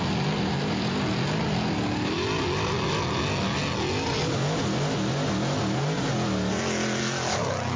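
Two off-road race trucks' engines at full throttle, their notes climbing and dropping again and again as they accelerate and shift through the gears, with two engine notes overlapping.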